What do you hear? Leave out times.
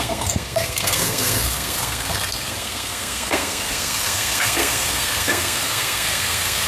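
Fish frying in hot oil in a kadai on a gas stove: a steady sizzle.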